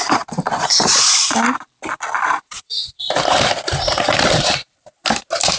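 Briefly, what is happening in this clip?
Toy packaging being torn open and handled, in irregular bursts of ripping and crinkling with short pauses between them.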